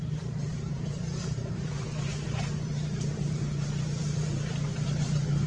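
A steady low engine hum, growing a little louder toward the end, with a few faint short high chirps now and then.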